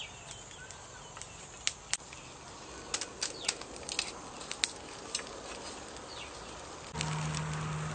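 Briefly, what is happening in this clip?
Metal tongs clicking and scraping against a foil-wrapped parcel and the rebar grill of a clay charcoal stove, in irregular sharp taps.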